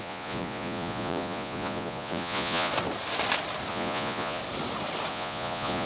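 Wind buffeting the microphone over the rush and slap of choppy water, heard from aboard a boat; a steady noise that swells a little about two and a half seconds in.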